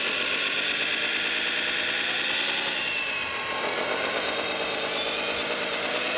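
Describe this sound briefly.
Electric drive motors of a 1/14 scale RC model machine whining, the pitch falling and rising again and again as the machine speeds up and slows down.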